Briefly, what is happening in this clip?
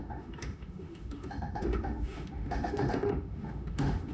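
Scattered small clicks and rustles of thin wires being handled with a knife, twisted and pushed into the push-in terminal block on a garage door opener's head unit.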